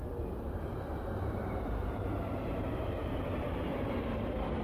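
Bombardier/CAF NM-02 rubber-tyred metro train pulling into the station: a deep rumble growing louder as it nears, with a whine falling in pitch as it slows.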